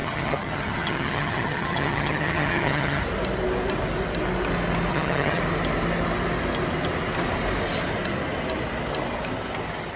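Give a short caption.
Scania 540 truck's V8 diesel engine running.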